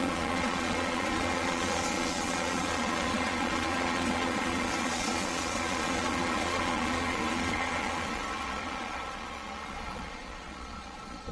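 N700-series Shinkansen passing through the station at speed: a loud, steady rush of air and wheels with a layered hum of steady tones, fading away about nine seconds in as the last cars go by.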